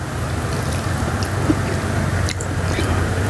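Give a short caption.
Close-up mukbang eating sounds: jajangmyeon noodles in black bean sauce chewed wetly.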